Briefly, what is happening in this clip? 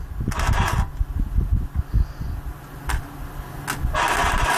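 Electric arc welding in short runs.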